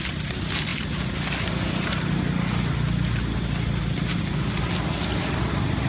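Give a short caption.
A steady low rumble with scattered faint crackles.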